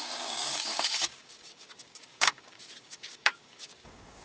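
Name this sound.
mallet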